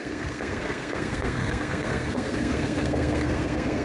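Engine of a CP Rail Brandt road-rail truck running with a steady hum, growing louder, with a few brief knocks.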